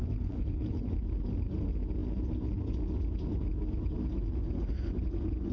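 A loud, steady low rumble with a rushing hiss above it: the unexplained noise that the household finds alarming and feels is getting very close. It does not rise or fall, and there are no separate knocks or beats.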